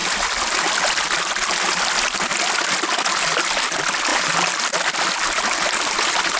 Soundscapes > Nature
Fern Canyon Babbling Brook in the Redwoods 2
A peaceful brook stream in the Redwoods National Park , Fern Canyon , California recorded on a Tascam D-05 field recorder
Stream, rushing, Brook, Natural, River, drip, Water, slosh, Nature, splash, Environment, Redwood, Roomtone, Redwoods, Canyon, Ambience